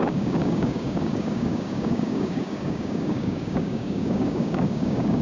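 Wind buffeting the microphone over the wash of small sea waves breaking on a sandy shore. The wind noise eases in the middle and builds again near the end.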